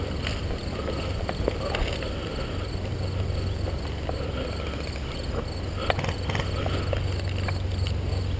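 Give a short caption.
Footsteps and rustling through tall grass, with irregular light clicks and knocks from gear. Insects chirp in rapid, even pulses in the background.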